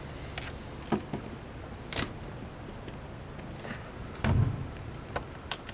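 Fiberglass storage hatch under a boat seat being handled: a few light clicks and knocks from its metal latch and lid, and a louder thump about four seconds in as the lid comes down shut.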